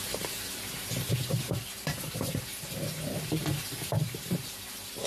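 Irregular light clicks and knocks of the plastic pulsator and a screwdriver as a twin-tub washing machine's pulsator is unscrewed and worked loose from its shaft.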